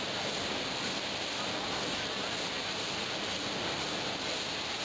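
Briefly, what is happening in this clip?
PET bottle flake washing line running: steady machine noise with water churning and splashing as plastic flakes are paddled through a float-sink washing tank.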